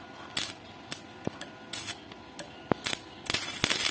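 Stick-welding electrode being struck on steel: scattered sharp clicks as the rod touches and sparks, then about three and a half seconds in the arc catches and crackles steadily. The inverter welder is running at about 120 A off a double-battery home inverter, which the owner says sags under the load.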